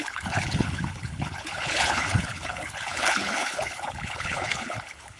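Irregular sloshing and splashing of shallow water.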